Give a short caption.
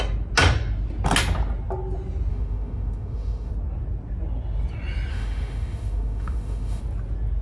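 Leg press machine clanking.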